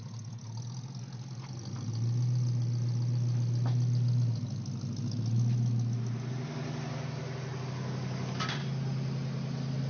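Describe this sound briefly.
1969 Mustang's 302 V8 running at low speed as the car is driven down the ramps off a car-carrier trailer, the revs stepping up and down a few times.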